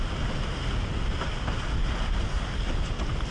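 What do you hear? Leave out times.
Wind buffeting the microphone over water rushing and splashing past a windsurf raceboard's hull as it sails fast in a strong breeze. The sound is dense and low, swelling and easing unevenly with the gusts and chop.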